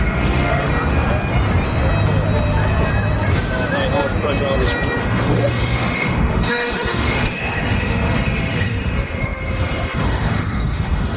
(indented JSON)
{
  "title": "walk across embankment bridge",
  "date": "2011-05-16 15:24:00",
  "description": "Screeching train with its grinding of brakes. Then halfway across busker playing bagpipes.",
  "latitude": "51.51",
  "longitude": "-0.12",
  "altitude": "3",
  "timezone": "Europe/London"
}